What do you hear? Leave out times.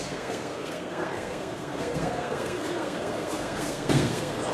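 Background chatter of spectators echoing through a large sports hall during a judo bout.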